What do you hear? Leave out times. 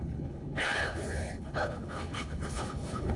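A distressed woman's gasping, panting breaths.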